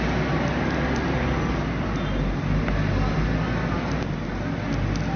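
Sugar glider chewing on an insect, with small sharp crunching clicks, most of them in the last couple of seconds, over a steady low rumble.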